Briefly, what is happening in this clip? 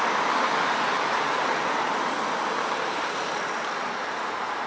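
Street traffic.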